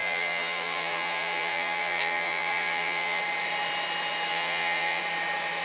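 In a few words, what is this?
CNC spindle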